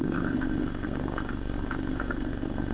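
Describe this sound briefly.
Pause between sentences: a low steady hum under faint room noise.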